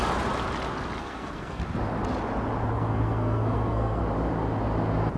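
Outdoor wind noise on the microphone, then, from about two seconds in, a steady low engine hum of passing traffic that runs for about three seconds and stops abruptly.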